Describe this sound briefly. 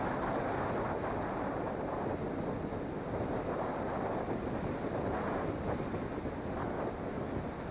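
Wind rushing over the microphone of a camera mounted on a flying RC flying wing: a loud, steady, buffeting rush.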